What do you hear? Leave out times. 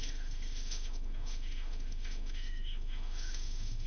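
Car engine idling while stopped, heard inside the cabin as a steady low drone, with indistinct voices over it.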